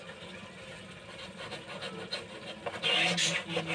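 Serrated bread knife sawing back and forth through a baked sponge cake, giving soft rasping strokes, with a loud scraping rasp about three seconds in.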